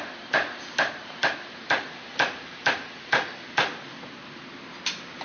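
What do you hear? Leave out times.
Cleaver chopping on a cutting board at a noodle stall.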